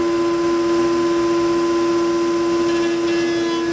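Router-table router and dust collector running steadily with the slot-cutting bit not yet in the wood: a faint, even hum made of a few fixed tones.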